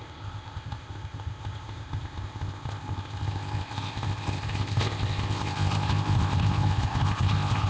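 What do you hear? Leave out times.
BSA A65 Lightning's 650 cc parallel-twin engine running as the motorcycle rides up at low speed, growing steadily louder as it comes close.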